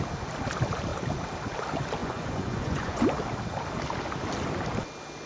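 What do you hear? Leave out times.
Water lapping and splashing against a kayak's hull, with wind on the microphone and scattered small splashes.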